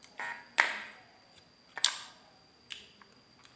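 Scattered light clicks and taps, about seven over a few seconds, from hands working wires on a salvaged TV audio circuit board while its ground wire is being soldered.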